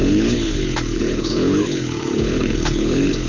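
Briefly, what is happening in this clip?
Single-cylinder four-stroke engine of a Honda XR100-based dirt bike revving up and down several times, its pitch rising and falling with the throttle, with a few clicks and rattles mixed in.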